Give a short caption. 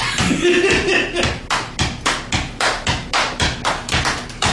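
Hambone body percussion.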